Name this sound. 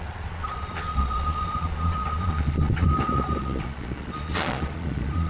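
reversing alarm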